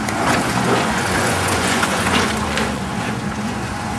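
A group of road racing bicycles riding past close by, with wind noise on the microphone, a steady low hum underneath and scattered light clicks; it swells a little as the riders go by.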